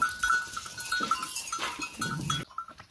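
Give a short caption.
A flock of sheep and goats moving about on packed earth.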